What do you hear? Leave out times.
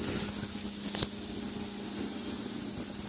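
Background chorus of insects, a steady high-pitched drone, over a low steady hum. A few sharp clicks cut through.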